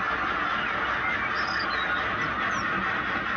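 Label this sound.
model train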